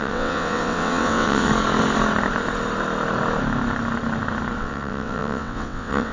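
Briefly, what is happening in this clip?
Quad bike (ATV) engine pulling away and running along a sandy dirt track, its pitch rising and falling with the throttle.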